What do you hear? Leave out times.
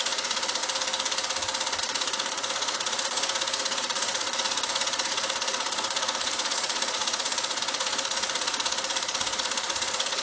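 Movie film projector running: a steady mechanical whirr with a constant hum and heavy hiss that does not change.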